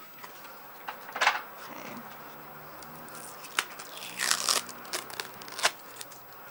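An SD card's card-and-plastic blister pack being torn and crinkled open by hand: irregular crackles and sharp clicks, busiest about three and a half to four and a half seconds in, with a last sharp click about five and a half seconds in.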